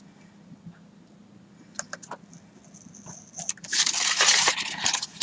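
Craft paper being handled: a few light taps and crinkles about one and a half seconds in, then a loud rustle of paper about three and a half seconds in that lasts over a second.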